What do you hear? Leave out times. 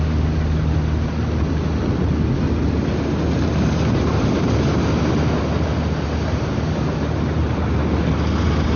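Surf washing on a beach, with the low, steady drone of a tractor engine running underneath.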